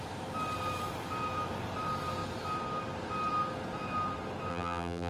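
Construction machine's reversing alarm beeping at a steady pace, a little more than once a second, starting about half a second in, over a steady low hum.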